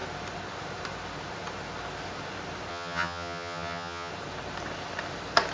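Small parts of a disassembled LCD monitor being handled by hand: two short sharp clicks, one about halfway through and a louder one near the end, with a few faint ticks over a steady low hum.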